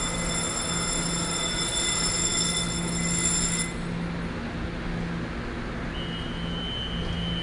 Yangmei Station - Soundwalk
Slowly out of the station from the platform, Sony PCM D50 + Soundman OKM II
Taoyuan County, Taiwan